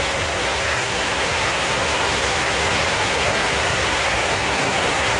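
A steady, even rushing noise with nothing standing out from it.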